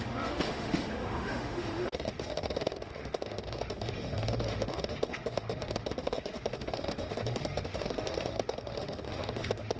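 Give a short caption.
A loaded metal shopping trolley rolling and rattling, with many small clicks.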